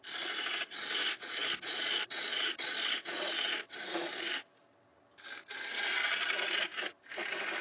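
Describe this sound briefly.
A turning tool cutting the face of a dogwood bowl as it spins on a wood lathe: a scraping cutting noise in many short passes broken by brief gaps.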